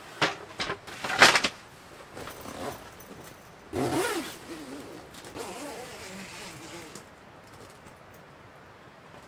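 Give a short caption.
Camping gear being handled and set up on a tent floor: sharp knocks and clicks of wooden parts.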